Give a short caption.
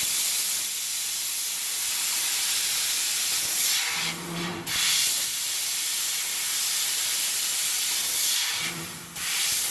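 Fiber laser tube cutting machine cutting a rectangular steel tube.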